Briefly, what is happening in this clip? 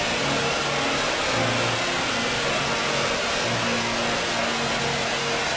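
Tesla coil discharging, a loud, steady crackling hiss of sparks that comes on at once and holds throughout. The coil is throwing racing sparks, which are typical of too high magnetic coupling between its coils.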